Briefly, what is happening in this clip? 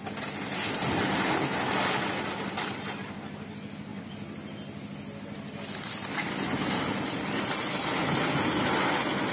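Loud rushing noise of a house collapsing into fast-flowing floodwater.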